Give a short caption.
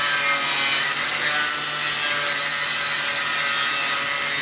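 Electric angle grinder with its disc running steadily against steel, smoothing down a fresh weld on a welded-in sheet-metal patch.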